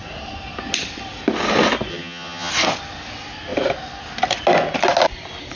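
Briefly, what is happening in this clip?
Knocks and scrapes of plastic desk-fan parts being handled and fitted together.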